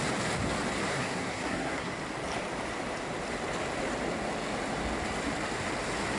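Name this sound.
ocean waves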